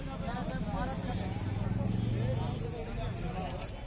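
People talking, with a vehicle engine running steadily underneath, the engine loudest about halfway through.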